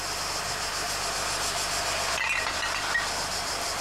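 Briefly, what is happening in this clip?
Glass bottles clinking together as a bottle is dropped into a wooden crate of glass bottles.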